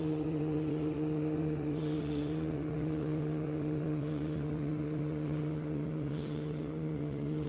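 A boat's small electric motor humming steadily, a constant low drone made of a few steady tones.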